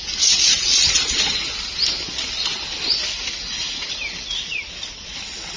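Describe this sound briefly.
Machete chopping into a felled coconut palm trunk.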